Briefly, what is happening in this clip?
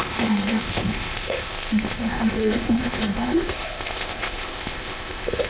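A ground paste dropped into hot oil in a metal wok.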